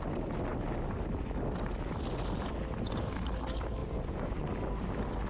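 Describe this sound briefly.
Wind buffeting the microphone of a mountain biker's camera while riding at speed, a steady low rushing noise with a few faint clicks.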